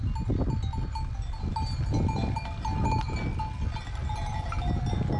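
Metal livestock bells clanking irregularly, as from a herd of goats wearing bells, over a steady low rumble.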